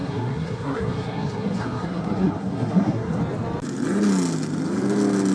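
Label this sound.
car engine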